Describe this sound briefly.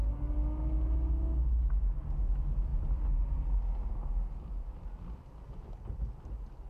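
Low rumble of a motor vehicle heard from inside a car.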